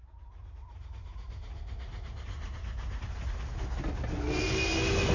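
Train approaching: a low rumble that swells steadily from near silence, with several held tones coming in about four seconds in.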